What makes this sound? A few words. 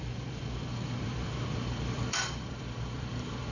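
socket driver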